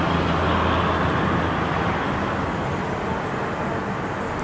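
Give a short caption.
Road traffic noise.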